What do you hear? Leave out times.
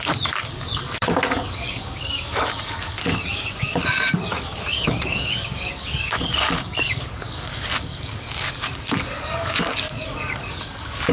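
Domestic chickens clucking and calling over and over, mixed with irregular sharp snaps and knocks as a banana blossom's bracts are peeled and cut with a cleaver on a wooden block.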